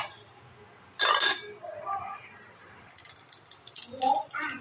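A spoon clinks once against a ceramic bowl about a second in, then faint crackling of beaten egg frying in desi ghee on an iron tawa near the end.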